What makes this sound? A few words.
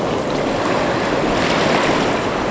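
ocean waves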